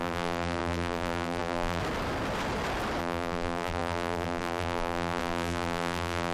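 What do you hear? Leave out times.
Steady, loud rushing noise of wind buffeting the microphone of a camera carried aloft, mixed with the running motor of the craft that carries it.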